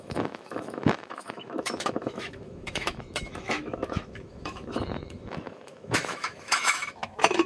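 A steel ladle stirring khichdi in an aluminium pressure cooker, clinking and scraping against the pot in a run of quick clinks. Near the end there is a louder metal clatter as the pressure-cooker lid is set on.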